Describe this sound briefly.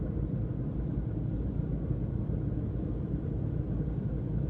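A river boat's engine running steadily with a low, even hum.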